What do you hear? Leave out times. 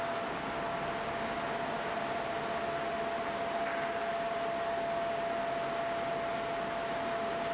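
Tunnel-construction ventilation fan forcing air through a large duct: a loud, steady rushing with a constant whine.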